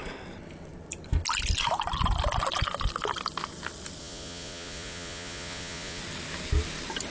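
Beer poured from a can into a glass in splashing, gulping gushes for about two seconds, then the head of foam fizzing with a steady hiss. A single knock near the end.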